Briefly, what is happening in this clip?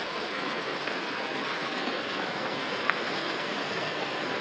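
Steady rushing of a nearby stream.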